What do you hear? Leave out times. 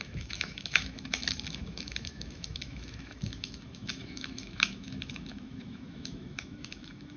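Pokémon card booster pack's foil wrapper crinkling and tearing as it is worked open by hand, in many irregular small rustles and clicks.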